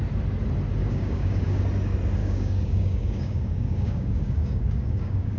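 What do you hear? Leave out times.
Double-stack intermodal freight cars rolling past close by.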